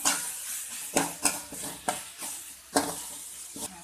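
A spatula scraping and knocking against a pan while stirring tomatoes and green chillies frying in oil, about one stroke a second, over a steady sizzle.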